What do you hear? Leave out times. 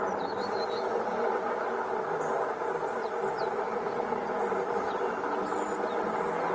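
A steady hum from the camera itself, several pitches at once, is the loudest sound throughout. Faint, short, high bird chirps and calls come through a few times in the background.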